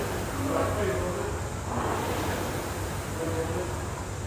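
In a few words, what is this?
rowing machine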